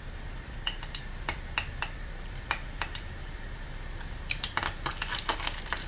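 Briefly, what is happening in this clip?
Breaded cutlets being laid into a frying pan of hot sunflower oil.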